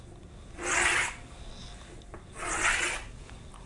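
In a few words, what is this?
chalk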